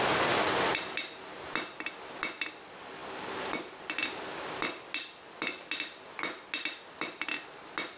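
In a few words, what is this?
hammer on anvil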